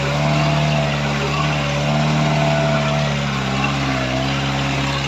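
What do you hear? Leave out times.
Off-road Jeep's engine running as it drives, heard from inside its bare metal rear tub.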